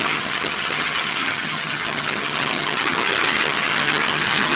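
Small sea waves lapping and washing over shoreline rocks, a steady watery wash.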